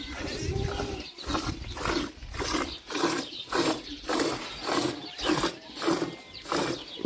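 Goat being milked by hand into a metal pot: rhythmic squirts of milk hitting the pot, about two a second, starting about one and a half seconds in.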